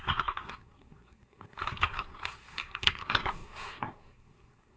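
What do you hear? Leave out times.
Typing on a computer keyboard: two runs of quick keystrokes.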